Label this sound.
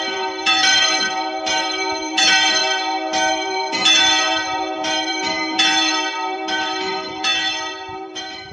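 church bell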